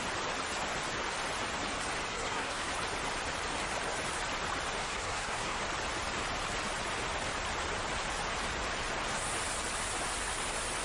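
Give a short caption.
Steady, even rushing hiss of a continuous soothing-noise track for settling a colicky baby, with no beats or tones and no change in level.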